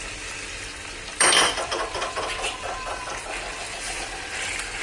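Squid frying in hot oil in a metal pan, crackling and spitting, with a metal spatula scraping and knocking in the pan. A sudden loud hit about one and a half seconds in, after which the crackling carries on.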